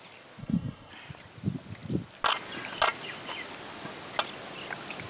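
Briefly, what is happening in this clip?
Hands working green masala paste into whole raw chickens in a steel bowl, with soft handling thumps and several sharp clicks and knocks.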